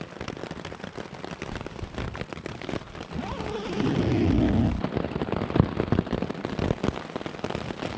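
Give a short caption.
Heavy rain beating on the fabric of a Lanshan 2 Pro single-wall tent, heard from inside as a dense, steady patter of drops.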